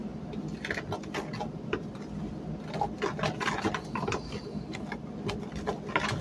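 A fork stirring flour in a plastic bowl: quiet, irregular light clicks and scrapes of the fork against the bowl.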